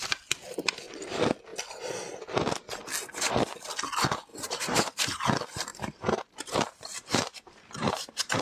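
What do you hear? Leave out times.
Shaved ice being crunched and chewed in the mouth.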